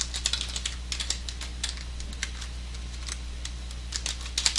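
Typing on a computer keyboard: irregular soft keystrokes entering a password, coming faster in a burst near the end, over a steady low hum.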